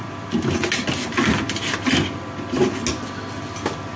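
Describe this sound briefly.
Workbench handling noise.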